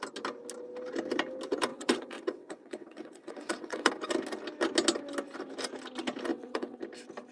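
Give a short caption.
Metal clinks, taps and clatter of rear disc brake parts and hand tools being handled and fitted during reassembly of the brake at the wheel.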